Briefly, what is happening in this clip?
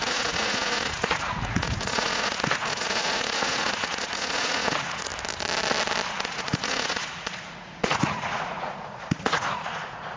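A 256-shot firework barrage cake firing.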